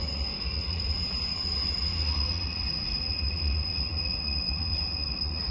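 Railway station platform ambience: a steady high-pitched whine and a faint hiss over a low rumble that swells and fades, with no train passing.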